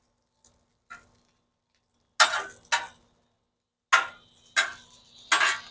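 Metal utensil striking and scraping the steel griddle top while spreading rice: five sharp clacks, the last ones leaving a brief metallic ring.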